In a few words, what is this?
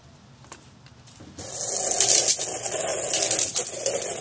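water spray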